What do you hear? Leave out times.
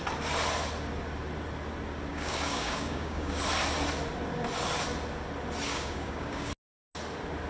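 Trowel scraping Titebond wood glue across an embossed aluminum diamond plate panel: about nine rasping spreading strokes at uneven intervals, over a steady low hum.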